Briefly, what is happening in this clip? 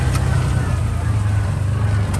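Side-by-side UTV engine and drivetrain running steadily under way, a loud constant low drone with wind noise.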